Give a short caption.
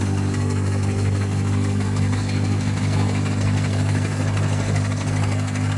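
Tractor-driven wheat thresher running steadily: the tractor engine and the thresher's machinery make a constant, unchanging hum.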